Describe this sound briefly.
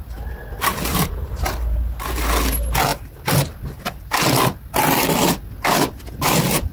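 A notched steel trowel scraping through a bed of wet cement mortar on a concrete slab, combing ridges in short sweeping strokes.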